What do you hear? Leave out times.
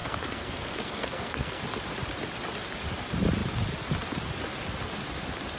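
Steady summer rain falling, an even hiss.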